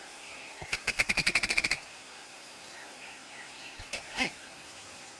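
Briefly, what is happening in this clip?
Birds chirping over a steady background hiss.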